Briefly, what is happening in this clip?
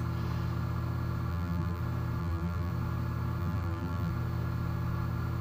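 A steady low hum that does not change.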